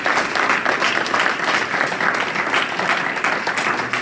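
Audience applauding, with one person clapping close by.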